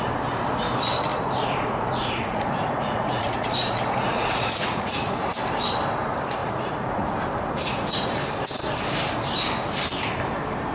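Small sharp clicks and ticks of a replacement electrical plug being handled: its plastic housing and metal terminal screws and prongs knocking together. The clicks come scattered, more of them from the middle onward, over a steady low hiss.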